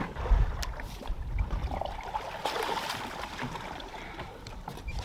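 Sea water sloshing and splashing against the side of a boat, with a sharp knock at the very start and a few small ticks; the splashing is strongest about halfway through.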